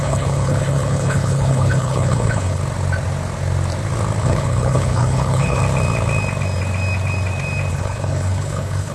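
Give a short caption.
Car engine idling, heard from inside the car's cabin.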